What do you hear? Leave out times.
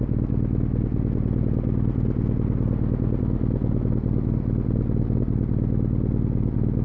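BMW R nineT Urban GS's 1170 cc boxer twin through its stock muffler.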